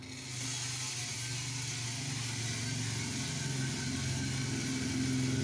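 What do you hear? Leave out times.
Green Robusta coffee beans pouring from the hopper funnel into a coffee roaster's preheated rotating drum.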